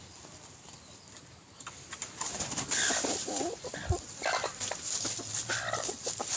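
Young red junglefowl rooster clucking low and pecking among dry leaves, with short clicks and rustles starting about two seconds in after a quiet stretch.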